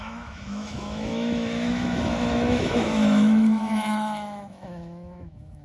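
A Volvo saloon rally car passes at speed on a gravel stage. Its engine is held at high revs as it approaches and is loudest about three and a half seconds in, then the note drops and fades as it drives away. Gravel hisses under the tyres throughout.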